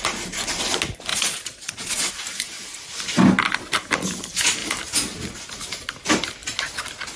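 New lock barrel and key being wiggled and pushed into a Swift caravan door handle's housing: a few soft clicks and knocks of metal against plastic as the barrel's tangs are worked into line so it seats.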